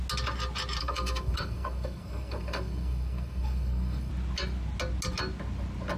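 Steel wrench clicking against a 3/4-inch bolt as the bolt is tightened on a hitch-mounted bike rack: a quick run of clicks in the first second and a half, then a few single clicks and taps later on, over a steady low rumble.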